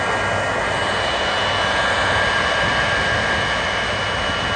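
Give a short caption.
Airliner turbofan engine running steadily: a constant rushing noise with a high, even whine over it.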